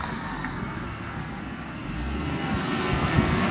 Soundscapes > Urban
Car passing by, recorded with a mobilephone Samsung Galaxy S25, recorded in windy and rainy evening in Tampere suburban area. Wet asphalt with a little gravel on top and car had wintertyres